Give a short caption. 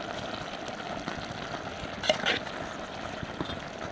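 Steamed rice being ladled into a steel pot of simmering chicken gravy over a wood fire.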